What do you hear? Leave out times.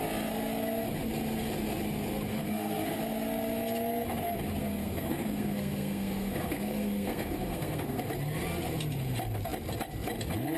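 Rally car engine heard from inside the cockpit at full stage speed, the revs climbing and dropping with each gear change.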